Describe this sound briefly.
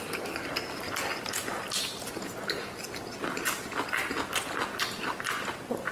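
Close-up eating sounds: a person biting and chewing pork knuckle meat and skin.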